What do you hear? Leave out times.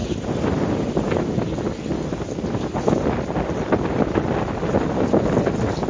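Wind buffeting the microphone in uneven gusts, over waves washing against the rocks along the pier.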